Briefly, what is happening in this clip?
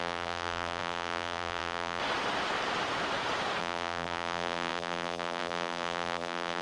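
Steady rain falling, an even hiss that holds unchanged.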